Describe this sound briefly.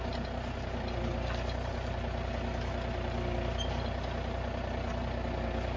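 John Deere 3025E compact tractor's three-cylinder diesel engine running steadily while pulling a spring-tine cultivator through the soil, with scattered sharp clicks and knocks.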